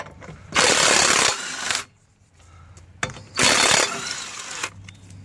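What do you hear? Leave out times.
A power tool driving a 19 mm socket, loosening a car's rear wheel lug nuts.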